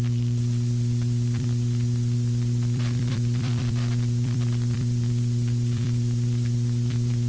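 Steady low electrical hum, a mains buzz in the recording with a few evenly spaced overtones, unchanging throughout, with only faint indistinct noises above it now and then.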